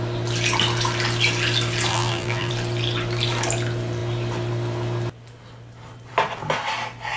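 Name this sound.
pouring water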